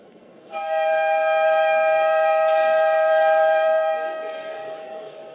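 Basketball arena buzzer sounding one long, steady tone. It starts suddenly about a second in, holds for about three seconds, then dies away in the hall's echo.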